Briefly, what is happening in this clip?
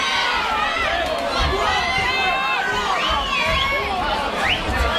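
Boxing crowd shouting and calling out, many voices overlapping at once, with a few dull low thumps scattered through.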